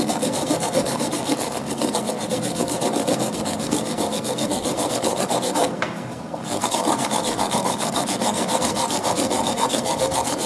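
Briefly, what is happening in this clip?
A small hand brush scrubbing the small steel internal parts of a ratchet wrench, a rapid back-and-forth scratching that runs in long stretches broken by several short pauses.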